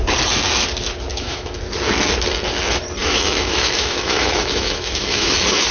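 Paper gift wrapping rustling, crinkling and tearing as a present is unwrapped, in irregular handfuls, loudest near the end. A short low knock comes just after the start.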